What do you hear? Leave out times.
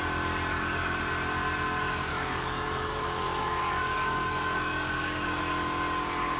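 Single-needle computerized quilting machine running and stitching.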